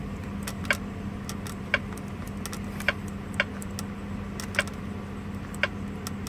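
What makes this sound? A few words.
touchscreen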